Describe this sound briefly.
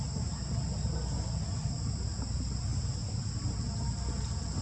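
Steady chorus of insects: a constant shrill buzz at two high pitches that never lets up, over a low background rumble.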